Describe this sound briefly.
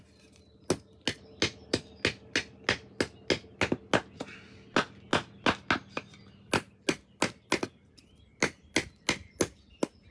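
Kitchen knife being driven into a piece of hard wood.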